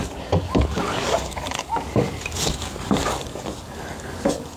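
A few scattered knocks and clicks as an RV's entry door is unlatched and swung open and someone steps up the entry steps into the doorway.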